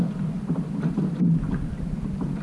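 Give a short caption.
Small waves slapping and knocking on a plastic fishing kayak's hull as it moves along, carried into the hull-mounted camera as irregular sharp taps.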